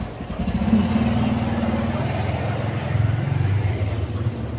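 Small underbone motorcycle engine running, with a rise in engine note about a second in, then settling to a lower steady note.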